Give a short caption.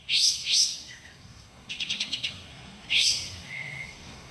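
A caged bulbul.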